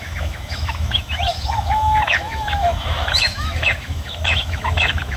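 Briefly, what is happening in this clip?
Jungle bush quail calling.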